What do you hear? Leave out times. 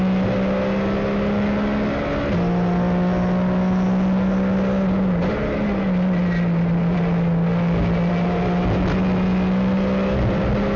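Porsche race car's flat-six engine at racing speed, heard from inside the cockpit.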